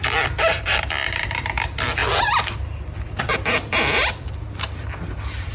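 A child's hand rubbing hard over wet paint on a paper book page, smearing the colours together in two spells of rubbing: a longer one starting just in, then a shorter one about three seconds in.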